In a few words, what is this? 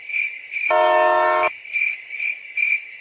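train horn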